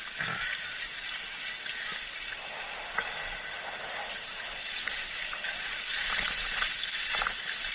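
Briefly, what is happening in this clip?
Mountain bike rolling fast over a muddy dirt trail: a faint crackling hiss of tyres and wind, broken by scattered clicks and rattles as the bike goes over bumps.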